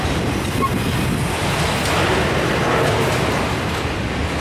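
Freight train's autorack cars rolling past at close range: a steady rumble and rush of wheels on rail.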